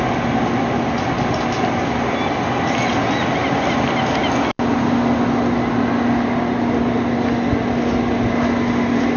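Steady outdoor background noise with a constant low mechanical hum. The sound cuts out for an instant a little under halfway through, and the hum is a little stronger after that.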